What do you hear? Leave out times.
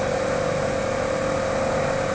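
A steady hum: one held tone over a faint hiss, with a couple of faint clicks.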